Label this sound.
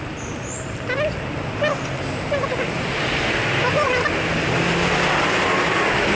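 street traffic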